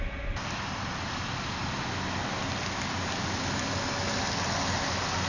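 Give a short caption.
Fiat Grand Siena sedan driving on a paved road.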